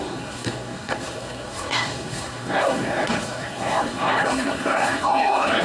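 Three sharp cracks of a softball striking something hard, spaced about a second apart, with a fainter tap between the first two. A voice talks over the second half.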